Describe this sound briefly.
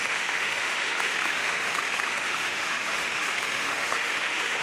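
Audience applauding.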